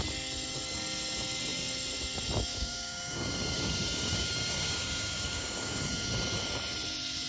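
Wind buffeting the phone's microphone during a zipline ride, with a steady whirring hum that fits the trolley running along the steel cable, and a few brief gusts.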